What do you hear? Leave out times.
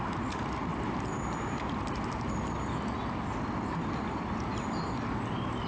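Mallard ducklings peeping, with short high chirps scattered through, over a steady background hiss, while the hen and ducklings feed at the water's edge.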